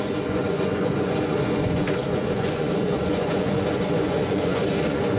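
Steady mechanical drone, like a motor running, with a few light metal clinks about two, two and a half, and four seconds in.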